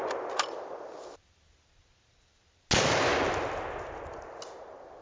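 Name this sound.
rifle shot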